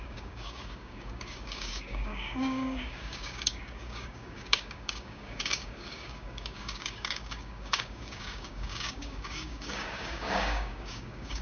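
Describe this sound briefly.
Scissors cutting paper: a long string of irregular snips.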